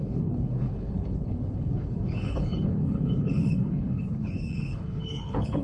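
Narrow-gauge railway carriage rolling slowly with a steady low rumble and a few knocks. From about two seconds in, a high metallic squeal from the train's running gear comes and goes.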